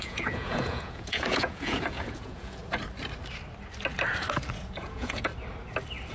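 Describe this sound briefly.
Scattered clicks and clunks of parts and tools being handled in a car's engine bay during disassembly.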